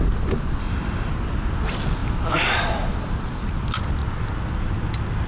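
Wind buffeting the microphone as a steady low rumble, with a short breathy sigh about two seconds in and a single sharp click from the spinning reel being handled a second later.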